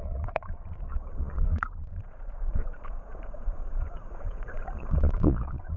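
Muffled underwater sound of sea water heard from a camera held below the surface: a low rumbling slosh with a couple of sharp clicks early on and heavier low thuds near the end.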